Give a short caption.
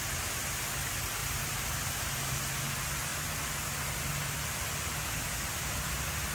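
Steady rushing hiss of water sheeting down a tall fountain wall and splashing into the trough at its base.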